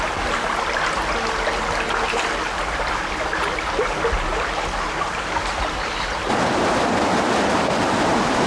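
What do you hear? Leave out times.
Running water in a stream flowing over stones.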